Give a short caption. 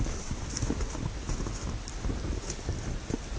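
Elk walking through deep snow: irregular, soft hoof steps punching into the snow, over a steady hiss.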